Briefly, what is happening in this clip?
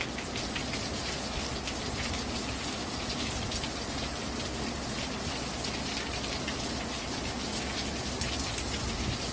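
Torrential thunderstorm downpour: a steady hiss of heavy rain, with many short sharp ticks from nearby drops striking.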